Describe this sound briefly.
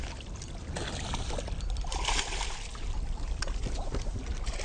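Wind buffeting the microphone.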